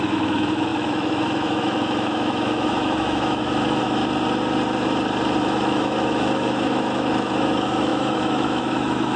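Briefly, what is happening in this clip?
Honda GX160 single-cylinder four-stroke engine on a gas air compressor, running steadily near idle. Its throttle is slow to respond while the compressor is being brought up to load.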